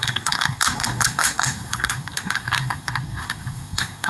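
An irregular run of quick, light clicks and taps, several a second, loudest about one and a half seconds in and again near the end.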